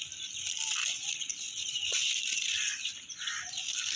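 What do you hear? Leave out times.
Spinach leaves rustling as they are handled and stems being snipped with scissors, giving a few sharp clicks. Short whistled bird calls sound in the background.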